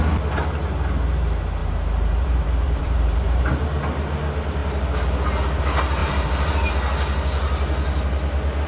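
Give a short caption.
Crawler bulldozer working, its diesel engine running steadily with a high squeal from its steel tracks that comes and goes, and a few clanks.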